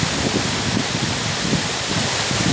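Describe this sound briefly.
The Makhuntseti waterfall rushing steadily down a rock face: an even roar of falling and splashing water with constant low surges.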